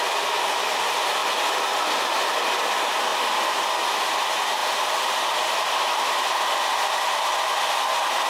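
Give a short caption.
Steady running noise of a moving electric passenger train, heard from inside its driving cab, with no clear wheel-joint clicks.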